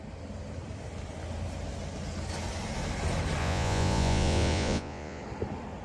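An engine running with a steady low hum. A rushing noise builds over the engine for a couple of seconds, then cuts off abruptly.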